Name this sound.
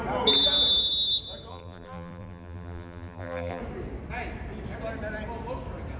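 whistle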